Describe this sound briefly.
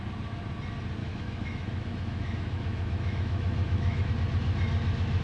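Canadian Pacific diesel freight locomotives sounding their air horn.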